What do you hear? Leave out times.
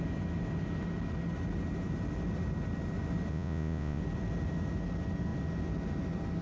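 Helicopter's engine and rotor running steadily, heard from inside the cabin: a constant low hum with a few steady higher whining tones over it.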